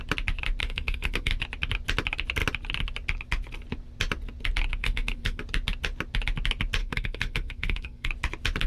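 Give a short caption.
Typing on a Monsgeek M2 aluminum mechanical keyboard with Kailh Cream linear switches and Akko MDA double-shot PBT keycaps.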